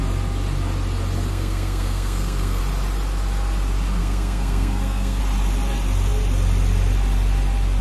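A steady low hum of a running motor or mains-powered equipment, growing a little louder about six seconds in.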